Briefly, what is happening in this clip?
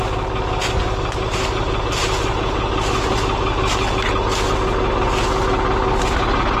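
An engine idling steadily and growing slowly louder.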